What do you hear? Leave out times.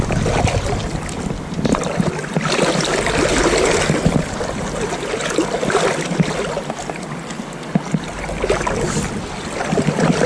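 River water rushing and lapping around a wading angler's legs, surging and easing.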